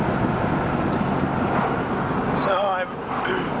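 Cab noise of a Dodge Dakota pickup under way, its engine running on wood gas: dense engine and road noise, loud for about the first three seconds and then easing off.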